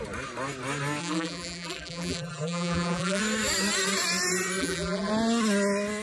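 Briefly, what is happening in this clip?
Radio-controlled car engines, a 1:5 scale FG petrol two-stroke and a nitro engine, revving up and easing off over and over as the cars lap a cone course.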